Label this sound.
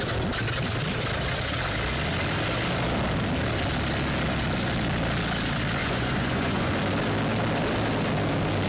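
aircraft engine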